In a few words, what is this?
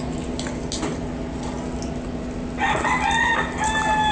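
rooster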